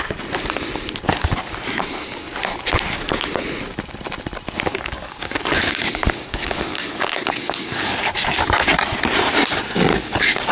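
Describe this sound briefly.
Clear plastic packaging crinkling and crackling as it is handled and opened to get a toy out.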